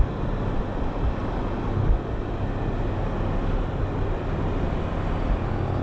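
Kawasaki Versys 250 parallel-twin motorcycle engine running steadily while riding, under wind and road noise, with a few low thumps in the first couple of seconds.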